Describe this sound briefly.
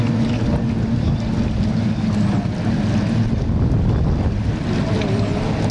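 Racing hydroplanes' two-stroke outboard engines running flat out in a heat, several engines at once making a steady, layered engine note.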